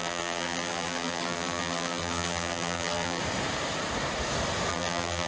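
Steady rush of ocean surf breaking on a beach, mixed with wind. Near the end it turns abruptly softer and duller.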